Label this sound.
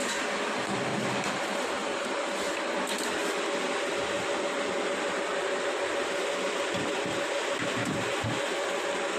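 hum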